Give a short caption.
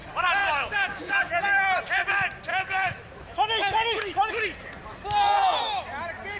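Football players shouting and calling to one another on the field during open play, several loud calls in a row.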